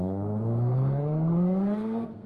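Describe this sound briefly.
Subaru Impreza WRX STI's turbocharged flat-four engine revving hard, its pitch climbing and dropping again and again as the car is driven through the gears at racing pace.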